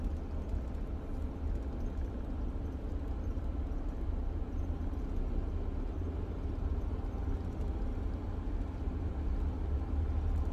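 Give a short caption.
Van being driven, heard from inside the cabin: a steady low rumble of engine and road noise that holds even throughout.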